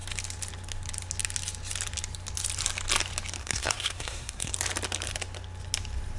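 Foil trading-card pack wrapper being torn open and crinkled by hand as the cards are pulled out: a faint, continuous run of crackles and rustles.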